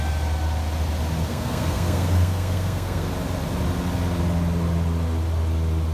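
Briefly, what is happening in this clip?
Champion Citabria's four-cylinder piston engine and propeller heard from inside the cockpit during aerobatic manoeuvres: a loud, steady drone whose pitch drifts up and down slightly as power and airspeed change.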